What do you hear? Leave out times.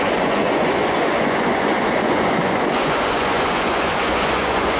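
Steady rush of river water, the river running high after a week of rain storms.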